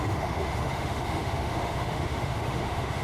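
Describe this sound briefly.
Shallow river water flowing and rippling over stones, a steady rushing babble.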